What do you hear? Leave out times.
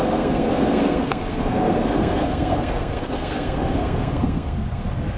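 Steady wind rushing over the microphone of a camera carried while skiing downhill, with the skis running over the packed snow of the piste.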